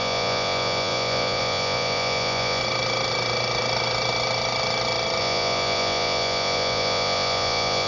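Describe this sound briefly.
AutoVac electric vacuum pump running steadily with a constant whine as it pulls vacuum on a bagged foam wing.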